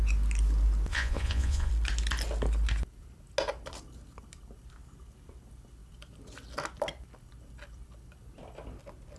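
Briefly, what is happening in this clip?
Close-miked eating sounds: wet chewing and crunching with occasional clinks of dishes or cutlery, over a low hum.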